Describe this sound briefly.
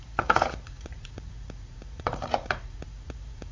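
Packaging being handled as accessories are taken out of the box.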